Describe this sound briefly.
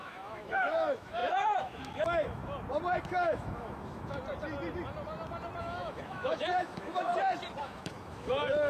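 Players shouting short calls to each other across a football pitch.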